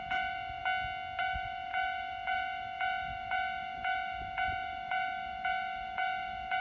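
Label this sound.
level crossing bell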